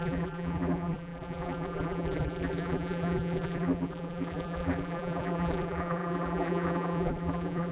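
Airbus A380 jet engines running as the airliner rolls along the runway: a loud, steady, deep rumble with a faint steady whine joining for a couple of seconds past the middle, and wind buffeting the microphone.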